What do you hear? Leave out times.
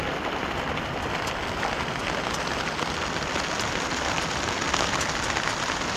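Heavy rain pattering on a plastic sheet: a dense hiss full of small drop clicks.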